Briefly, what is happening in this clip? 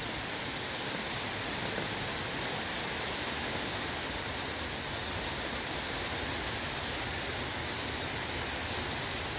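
A large cave colony of bats, their massed high calls merging into a loud, steady, high-pitched hiss.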